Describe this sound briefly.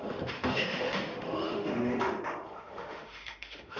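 Indistinct talk in a meeting room, with several sharp taps and knocks.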